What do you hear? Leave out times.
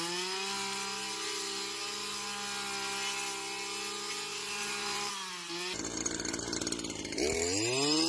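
Petrol engine of a Stihl backpack brush cutter running at high speed while cutting tall grass.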